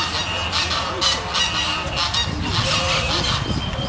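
A chorus of short, overlapping bird calls, continuous and fairly loud.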